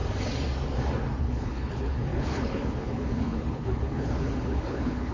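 Steady road noise heard from inside a moving car: a low rumble of engine and tyres, with a few brief whooshes of traffic going by.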